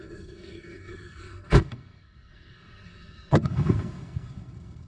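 Consumer firework shell exploding inside an HDPE mortar tube in a wooden rack. After a steady hiss, a sharp bang comes about two seconds in, then a louder bang nearly two seconds later followed by a brief crackle.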